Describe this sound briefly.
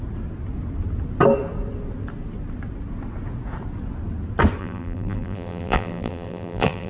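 Axe chopping knots and twigs off a wooden pole held upright on a stump. There are seven sharp strikes at uneven intervals, with faint ticks between them.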